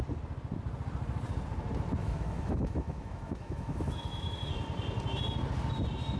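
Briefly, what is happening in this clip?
Motorcycle on the move: a steady low rumble of wind buffeting the microphone over the bike's engine, with street traffic around it.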